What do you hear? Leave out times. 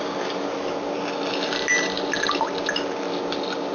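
Limes being pressed in a hand lemon squeezer over a glass: scattered clicks and knocks of the squeezer.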